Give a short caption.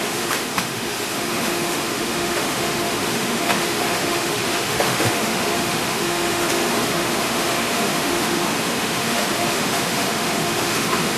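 Steady rush of water in a sea-turtle tank under a faint steady hum.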